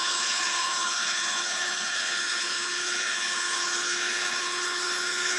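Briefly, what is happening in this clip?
Electric trimmer (compact router) routing the edge of a wooden board with a steady high motor whine.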